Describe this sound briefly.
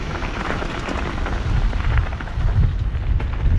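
Heavy wind noise on the microphone and knobby mountain-bike tyres crunching over loose gravel at speed, with scattered knocks and rattles from the bike over stones.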